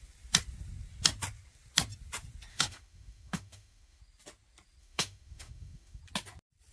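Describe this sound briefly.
A machete chopping into a tree root in the ground.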